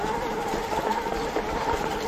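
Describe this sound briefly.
Electric mountain bike's assist motor whining steadily while pedalling, over a low rumble of tyres on the trail, with scattered small knocks from the ride.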